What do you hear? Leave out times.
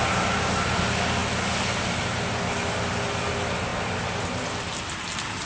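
Intercity coach driving away on a wet highway: tyre hiss and engine noise fading steadily.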